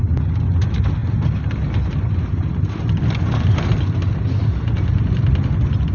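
Steady low rumble of engine and tyres heard from inside a moving car's cabin, with faint scattered ticks, as it overtakes a bulk cement tanker truck.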